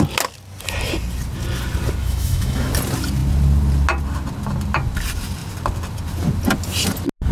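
A few scattered metal clicks and clinks from hand tools and parts being handled under a car while the oil pan is freed and lowered, over a low rumble.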